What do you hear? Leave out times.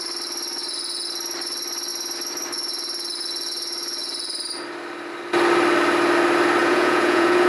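Knee milling machine running an end mill through a metal block: steady machine hum and cutting noise.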